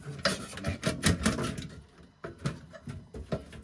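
Front casing of an Ideal Logic combi boiler being unclipped and lifted off: a run of clicks, knocks and rattles from the clips and panel being handled.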